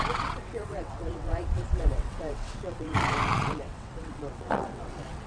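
A horse snorting twice, each a rushing blow of about half a second, near the start and about three and a half seconds in.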